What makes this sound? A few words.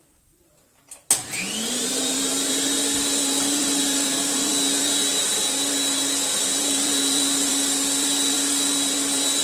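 vacuum cleaner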